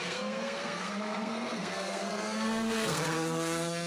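Rally car at full throttle on a special stage: the engine note climbs as it approaches, then it passes close by about three seconds in and the pitch drops as it goes away.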